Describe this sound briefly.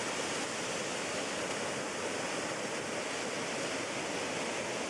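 Waterfall in high flow after a week of heavy rain, its water rushing and splashing steadily over boulders into a rocky pool.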